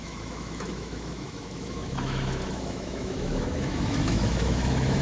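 Car engine and road noise heard from inside the cabin: a steady low rumble that grows louder from about two seconds in, with a low engine hum coming and going.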